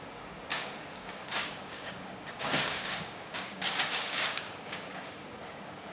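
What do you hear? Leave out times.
A Shiba Inu and a Japanese Spitz wrestling.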